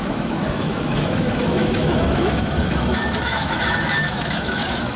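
Manchester Metrolink M5000 tram rolling slowly past on street track: a steady low rumble of its wheels and running gear.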